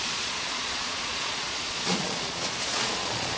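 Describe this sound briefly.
Fire hose water stream spraying onto a burning truck: a steady rushing hiss of water and fire with water splashing on the wet concrete.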